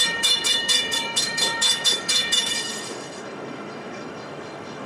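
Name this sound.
crossing bell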